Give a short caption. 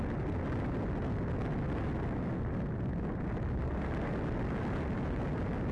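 Loud, steady rush of air buffeting the onboard camera's microphone on an RC glider in flight.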